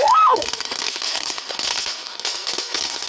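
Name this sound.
firework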